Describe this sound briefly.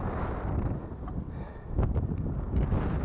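Bicycle tyres rolling over loose gravel and dirt: a loud, steady noise that swells and eases as the bike rides. A few sharp knocks come along the way.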